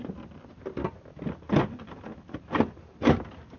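Plastic headlamp assembly of a 2008 Chevrolet Aveo knocking and scraping against the bumper and fender as it is slid forward and pulled out of its mounting, a series of short knocks, loudest about one and a half and two and a half seconds in.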